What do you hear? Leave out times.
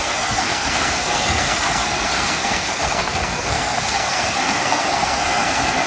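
Ocean surf washing over a rocky shoreline, with wind buffeting the microphone.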